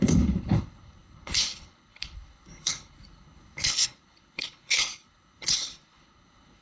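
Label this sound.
folding knife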